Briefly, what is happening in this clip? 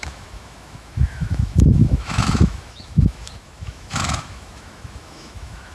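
A ridden horse trotting on a sand arena.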